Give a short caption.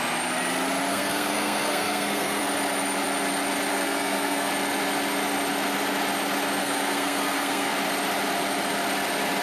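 Krone BiG X 530 self-propelled forage harvester running under load while chopping maize: a steady engine note with a high-pitched whine from the chopping and blowing gear.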